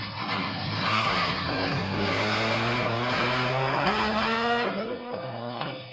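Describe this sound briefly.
Small rally hatchbacks' four-cylinder engines at full throttle, revs repeatedly dropping and climbing again through lifts and gear changes.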